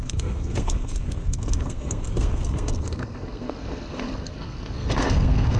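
Specialized Stumpjumper Comp mountain bike descending a dirt trail: tyre rumble and a rattle of sharp clicks from the bike over bumps, under wind buffeting the microphone. The rush grows louder about four and a half seconds in as the bike speeds down a steep drop.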